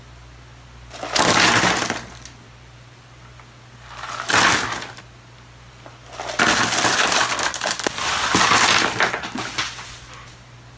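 Wrapped hard candies and lollipops poured out and spread by hand, wrappers crinkling and candies clattering. It comes in three bursts: two short ones in the first half and a longer one in the second half.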